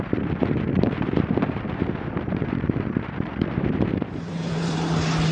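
Gusty wind rumbling and crackling on the microphone over the distant drone of an E-2 Hawkeye's twin turboprops as it climbs away. About three and a half seconds in, this gives way to a steadier hiss with one steady low hum.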